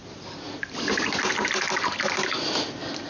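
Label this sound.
object handling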